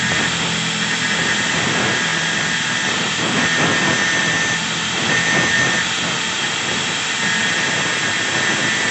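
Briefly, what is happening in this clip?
Electric angle grinder running steadily with a high whine.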